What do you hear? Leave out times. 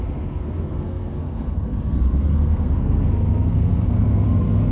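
Optare Versa single-deck bus heard from inside the passenger cabin.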